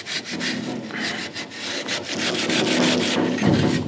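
A burgundy Scotch-Brite pad, about 400 grit, rubbed back and forth by hand along a bare wooden guitar neck in quick scratchy strokes. This is de-whiskering: knocking down the wood fibres raised by wetting the neck, leaving it smooth for finish.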